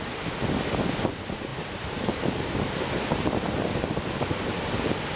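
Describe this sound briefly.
High, muddy river water pouring over a low dam and churning below it, a steady loud rush, with strong wind buffeting the microphone in gusts.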